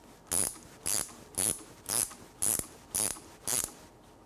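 Ratchet wrench clicking in short strokes, about two a second with a brief pause near the end, as it turns the forcing screw of a two-jaw puller drawing the front crankshaft seal race off its snout; the race is starting to come off.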